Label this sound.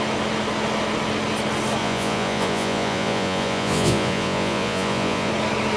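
fan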